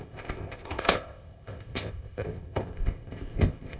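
Screwdriver and hands working at the back panel of an Astor BPJ valve radio cabinet to take it off: a series of sharp clicks and knocks.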